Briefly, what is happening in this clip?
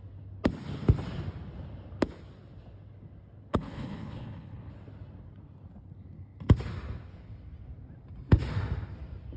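Aerial firework shells bursting overhead.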